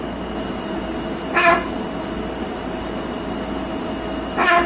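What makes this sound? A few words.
parrot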